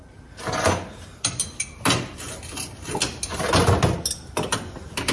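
Irregular clanks and knocks of a hand wrench and metal parts as bolts and a bracket are worked loose, the loudest cluster about three and a half seconds in.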